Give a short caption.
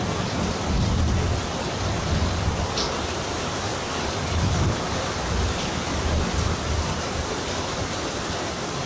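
Steady rain of a nor'wester (kalbaishakhi) thunderstorm.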